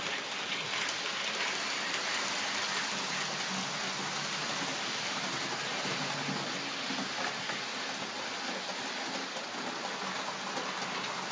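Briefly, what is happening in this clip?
Model trains running on the layout's track.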